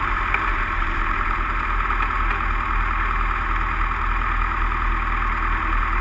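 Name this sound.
aircraft engine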